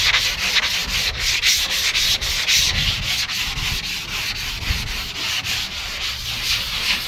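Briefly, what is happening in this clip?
Hand sanding of a body-filled truck cab door with a sanding sponge: rapid back-and-forth rasping strokes.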